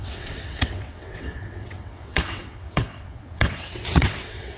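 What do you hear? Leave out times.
Sharp knocks and clacks of hard rock samples being handled and knocked against stone.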